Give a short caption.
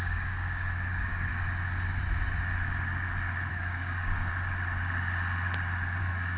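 Massey Ferguson 6465 tractor and Vicon RF 2235 round baler working along a windrow: a steady low engine drone with a steady higher machinery hum, growing slightly louder as the outfit approaches.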